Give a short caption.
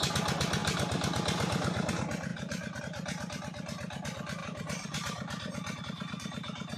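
Old stationary diesel engine running a tube-well pump, with a steady, even, rapid firing beat.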